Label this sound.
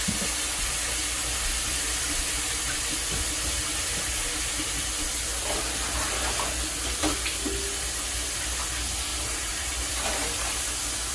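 frying pan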